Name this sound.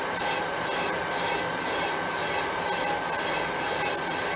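lathe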